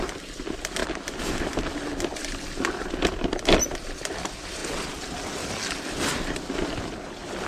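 Mountain bike rolling down a muddy trail: steady tyre noise with scattered clicks and rattling knocks from the bike, the sharpest knock about three and a half seconds in.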